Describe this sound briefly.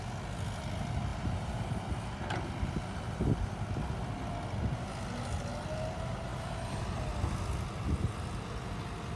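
Heavy diesel engines of a Hino Mega 500 dump truck and a Caterpillar tracked excavator running steadily while they work in soft dirt. There are occasional sharp knocks and a few short whines that rise and fall.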